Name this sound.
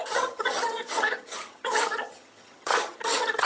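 spade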